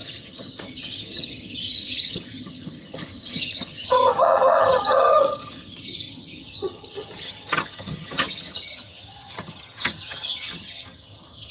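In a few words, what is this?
goat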